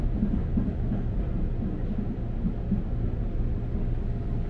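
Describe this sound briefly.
Steady low rumble inside an electric commuter train car running along the track: wheels on rails and running gear heard from the cabin.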